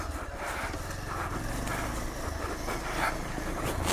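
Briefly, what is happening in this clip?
Bajaj Pulsar 220F motorcycle being ridden.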